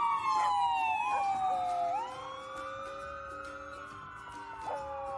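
An emergency-vehicle siren wailing, its pitch sliding slowly down and back up, with a corgi howling along to it.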